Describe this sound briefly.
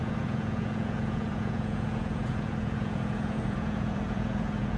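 Semi-truck's diesel engine running steadily, heard from inside the cab as the truck moves: an even low hum with no revving.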